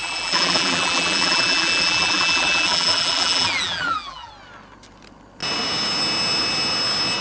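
Cordless handheld electric blower running with a high, steady whine, blowing air onto charcoal briquettes to get them burning. It is switched off about three and a half seconds in, its whine falling away as the fan spins down, and is switched on again about five and a half seconds in.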